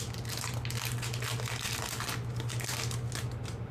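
Plastic wrapper of a Magic: The Gathering booster pack crinkling as it is handled and torn open, a dense run of sharp crackles, over a steady low electrical hum.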